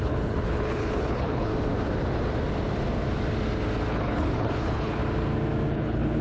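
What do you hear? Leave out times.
Donzi 18 speedboat's NASCAR-built V8 engine running steadily under way, its pitch holding level and shifting slightly a couple of times.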